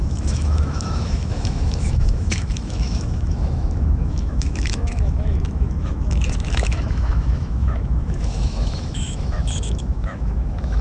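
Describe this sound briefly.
Steady wind rumble on the microphone, with scattered small clicks and rustles from handling the rod and a small caught bass.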